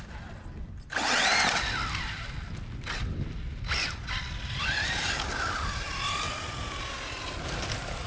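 Traxxas Maxx Slash RC short-course truck's brushless electric motor whining under hard throttle, its pitch rising and falling twice as the throttle is punched and eased, over the rough noise of tyres spraying loose dirt, with a few sharp clicks.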